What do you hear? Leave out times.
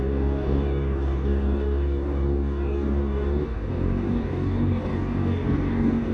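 Honda CBR1000RR-R SP's inline-four engine running at low revs as the bike rolls slowly to a stop, its tone steady.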